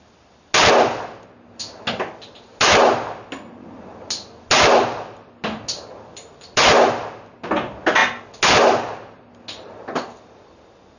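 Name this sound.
pistol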